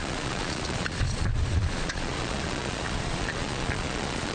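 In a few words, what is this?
hiss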